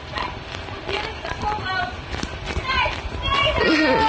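Indistinct voices with a few sharp clicks, rising to a loud voice just before the end.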